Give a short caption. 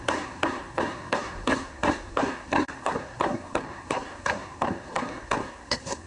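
Meat cleaver chopping raw pork into mince on a wooden chopping board.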